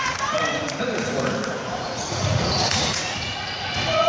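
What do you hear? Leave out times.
Basketball bouncing on a hardwood gym floor during play, with players' and spectators' voices echoing in the gym.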